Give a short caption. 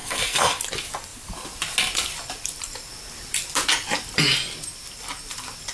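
Plate and fork clinks and knocks during a meal.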